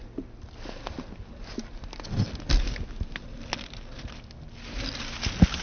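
Footsteps through dry, standing soybean plants, the brittle stalks and pods rustling and crackling, with a couple of louder thumps about midway and near the end.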